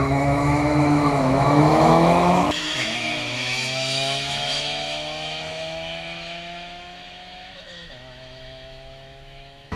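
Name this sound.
race car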